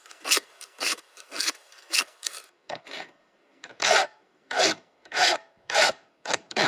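Hand file scraping a chainsaw chain in steady strokes, about two a second. About two and a half seconds in, the round file on the cutters gives way to a flat file dressing the depth gauges, and the strokes are louder.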